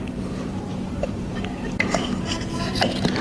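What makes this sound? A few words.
drinking glass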